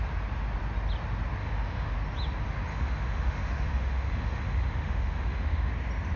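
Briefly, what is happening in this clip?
Outdoor ambience.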